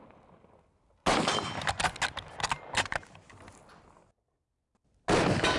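A bolt-action rifle fires once about a second in. A string of sharper cracks and echoes trails off over the next few seconds. A brief loud noise follows near the end.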